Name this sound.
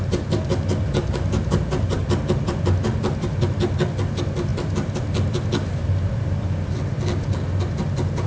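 felting needle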